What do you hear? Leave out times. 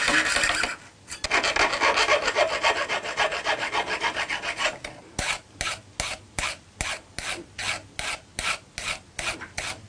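Jeweller's saw with a fine-toothed blade cutting through a small metal tube, a quick, steady rasp of short strokes.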